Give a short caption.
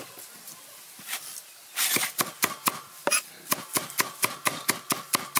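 Steel cleaver chopping on a wooden chopping block, mincing fish and vegetables into a paste. A few strokes, a short pause.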